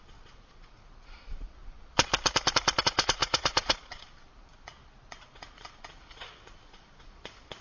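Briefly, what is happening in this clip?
Paintball markers firing in rapid strings of sharp pops, volley after volley with pauses between, some shots loud and close and others fainter.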